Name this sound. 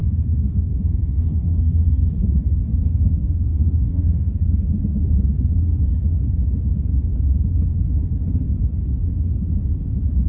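train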